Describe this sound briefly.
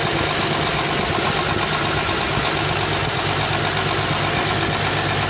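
Duramax diesel engine idling steadily, heard close up in the open engine bay.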